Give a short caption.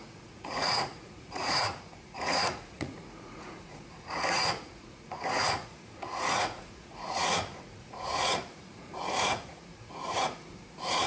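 Flat hand file rasping over grafted briar wood on a tobacco pipe's shank, taking the graft down by hand to the level of the rest of the shank.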